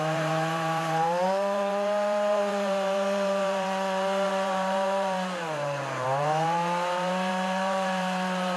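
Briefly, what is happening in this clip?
Stihl MS170 two-stroke chainsaw cutting into a wooden post at high revs, the throttle eased off several times.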